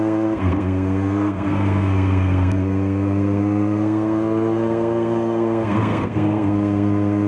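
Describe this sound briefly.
Kawasaki Z900's inline-four through an SC-Project S1 GP slip-on exhaust, ridden hard. The engine note climbs in pitch through each gear and drops sharply at every shift, over and over, with a few stretches where it falls away as the throttle closes.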